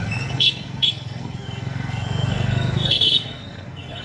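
Road traffic with a steady low engine rumble. Three short, sharp high-pitched sounds stand out above it: about half a second in, at about one second, and again at about three seconds.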